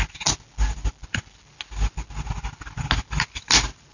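Tarot cards being flipped over one by one onto a pile: short papery slides and light slaps of card on card, with a sharp snap near the end as the loudest sound.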